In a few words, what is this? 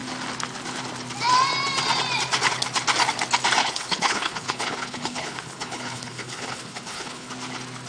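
animal call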